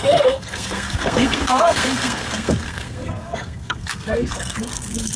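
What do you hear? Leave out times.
A large blue catfish splashing at the water's surface beside the boat as it is brought up to the net, with faint excited voices.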